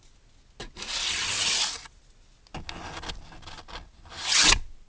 Sound effects > Objects / House appliances
Dare2025-10 Friction - Cardboard x paper
Subject : A recording made for Friction series of dare, Dare2025-10 "Cardboard / Paper". By rubbing a cardboard box with a piece of paper folded in two. H5 placed inside. Date YMD : 2025 June 21 Location : France. Hardware : Zoom H5 XY. Flimsy recording setup on pillow or something. Weather : Processing : Trimmed in Audacity probably some slicing. Normalised.